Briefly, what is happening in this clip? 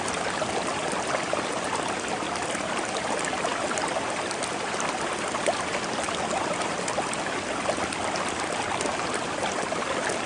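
Steady rain splashing: a continuous even hiss of water flecked with many small drop clicks, unchanging throughout.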